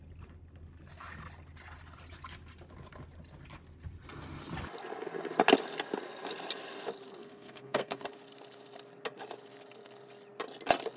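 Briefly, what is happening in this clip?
Dishes being washed by hand in a stainless steel sink: plastic food containers, a steel cup and spoons clinking and knocking against each other and the sink, with scrubbing and a short run of tap water.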